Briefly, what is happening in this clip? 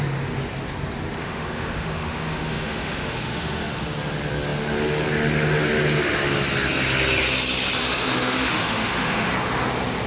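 Road traffic, a steady low rumble of vehicle engines.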